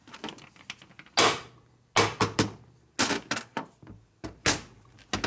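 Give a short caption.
Metal engine parts and hand tools clinking and knocking against a motorcycle crankcase as it is worked on by hand.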